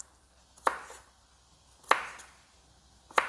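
Kitchen knife chopping carrot on a thick round wooden chopping board: four sharp, separate knocks of the blade striking through to the wood, a little over a second apart.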